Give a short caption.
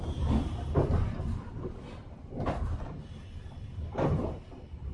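JR 103 series 1500 electric train standing at a station.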